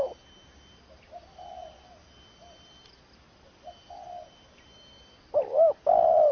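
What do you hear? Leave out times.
Caged spotted doves (derkuku) cooing in a singing contest.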